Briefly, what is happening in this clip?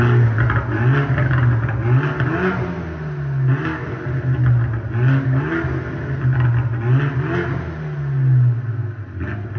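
BMW 228i's 2.0-litre turbocharged four-cylinder revved repeatedly while stationary, through a straight-piped dual-exit exhaust with the muffler and resonator deleted.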